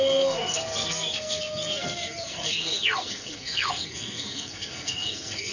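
A busy chorus of small caged finches, yellow-fronted (Mozambique) canaries among them, chirping and twittering. Two quick downward-sliding whistles sound about two and a half and three and a half seconds in.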